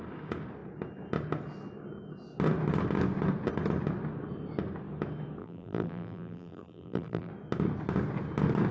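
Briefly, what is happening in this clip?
Fireworks going off in a dense, rapid crackle of many bangs.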